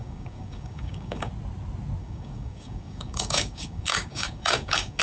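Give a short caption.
Kitchen scissors snipping through the hard shell of a king crab leg.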